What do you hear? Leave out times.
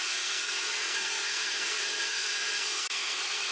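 Upright vacuum cleaner running steadily with a constant whine, its hose nozzle being drawn over a cat's fur.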